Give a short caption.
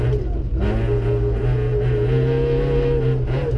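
Opel Corsa B rally car's Z14XEP 1.4-litre four-cylinder engine heard from inside the cabin, driven hard through the gears: its pitch climbs, falls away at each shift or lift-off, and climbs again.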